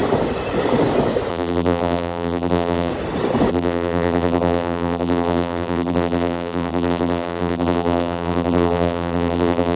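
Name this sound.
freight train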